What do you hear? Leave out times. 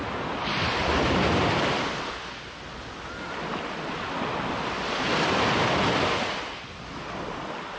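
Ocean surf breaking on a beach.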